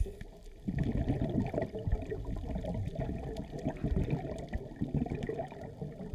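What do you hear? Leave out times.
Scuba regulator breathing picked up through an underwater camera: bubbling, rushing exhalations.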